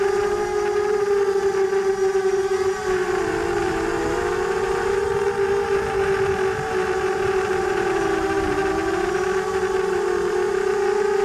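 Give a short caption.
Multirotor FPV drone's electric motors and propellers whining steadily as heard from its onboard camera, the pitch dipping briefly a few times and rising again as the throttle changes.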